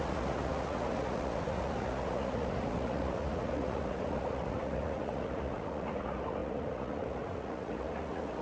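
Steady rumble of wind buffeting the microphone, with no distinct events.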